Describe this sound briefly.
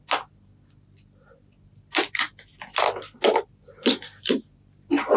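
Small sharp clicks and taps of hands working inside an opened iPhone 7 as its battery is disconnected and lifted out.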